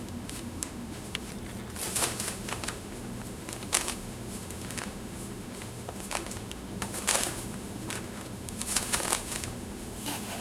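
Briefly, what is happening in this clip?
Kittens pouncing and walking on crumpled kraft packing paper and plastic air-pillow packing, the paper and plastic crinkling and rustling in irregular bursts.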